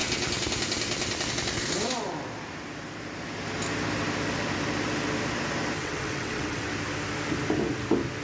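Impact wrench running for about two seconds as it spins a lug nut off a truck wheel, ending with a short rise and fall in pitch; after it, a steady machine hum with a couple of knocks near the end.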